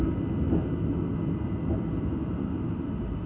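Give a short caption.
Electric metre-gauge railcar of the AOMC running on street track, heard from inside the driver's cab as a steady rumble of wheels and traction motors.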